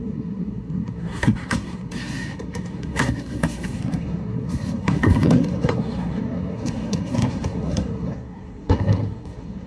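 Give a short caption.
Handling and opening a small cardboard box: scattered taps, knocks and paper-flap scrapes.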